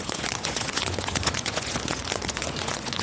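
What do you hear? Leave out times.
Rain mixed with wet snow falling, a steady dense crackle of many small drops.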